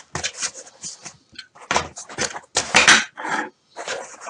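Packaging being handled: a run of short plastic rustles and crinkles with a few knocks, loudest around two and three seconds in.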